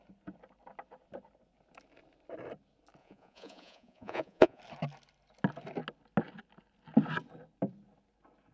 Escalera de madera del edificio del futuro Auditorio de la Fundación Cerezales. Micrófonos de contacto, pasos, objetos metálicos
13 June 2015, ~13:00